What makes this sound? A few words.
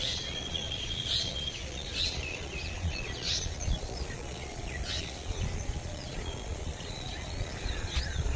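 bird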